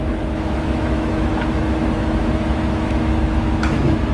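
Steady electric hum of an idling Hyundai CNC turning centre, with a few steady tones. A single light click about four seconds in.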